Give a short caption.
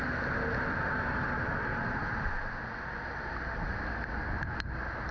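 Muddy floodwater gushing out from under a concrete drain slab and churning into a roadside gutter.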